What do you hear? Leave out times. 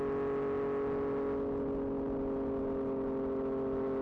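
Yamaha MT-09's inline three-cylinder engine through a Yoshimura R55 slip-on exhaust, accelerating with the pitch rising steadily.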